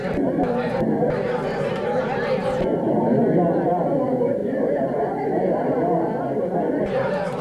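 Chatter of many people talking at once in a room, with overlapping voices and no single clear speaker.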